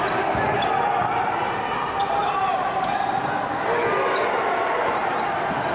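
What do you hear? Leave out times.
Live gym sound of a basketball game: a basketball dribbling on a hardwood court over steady crowd chatter and shouting in a large hall, with a short run of high sneaker squeaks late on.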